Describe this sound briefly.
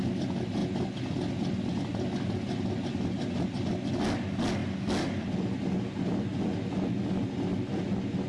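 A 1968 Dodge Charger's 440 big-block V8, on a newly fitted Edelbrock fuel injection, idling steadily. It is running rich, at about 11.5:1 air-fuel, with a smoky exhaust.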